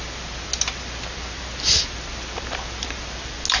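A few sparse clicks of computer input as digits are keyed into a TI-84 calculator emulator, about a second apart, with the loudest near the end.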